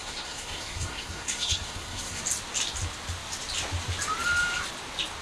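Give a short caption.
Rain dripping and pattering in irregular ticks.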